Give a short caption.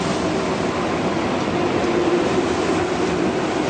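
Running noise heard from inside the cabin of a JR West 201 series commuter electric train: a steady rumble of wheels on rail.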